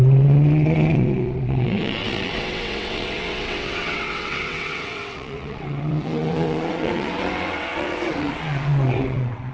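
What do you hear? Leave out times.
1965 Ford Mustang GT's 289 V8 being driven hard through Flowmaster mufflers.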